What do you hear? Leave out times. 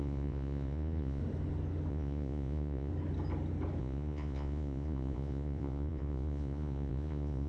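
Giken Silent Piler hydraulic press-in pile driver and its hydraulic power unit running with a steady low drone.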